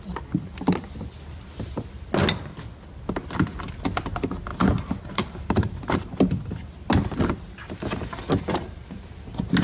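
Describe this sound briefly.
Plastic door trim on a Nissan Murano Z51 front door being pulled and flexed by hand: scattered plastic knocks and rubbing.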